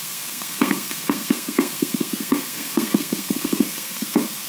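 Plastic cordless phone handset knocking and rattling on a hardwood floor as a kitten paws it around, a quick, irregular run of light knocks starting about a second in.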